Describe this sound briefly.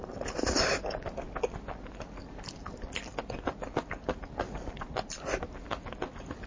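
Close-miked eating of thick noodles in black bean sauce.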